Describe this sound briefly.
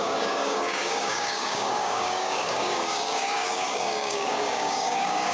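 Several Maserati Trofeo race cars' V8 engines running hard, a continuous overlapping engine note whose pitch slowly rises and falls.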